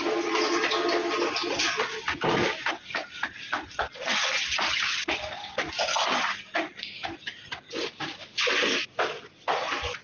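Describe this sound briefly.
Tap water running and rice being rinsed in a steel bowl, splashing and sloshing in uneven bursts.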